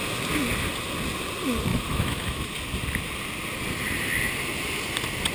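Typhoon wind rushing past and buffeting the microphone, with a stronger gust about two seconds in.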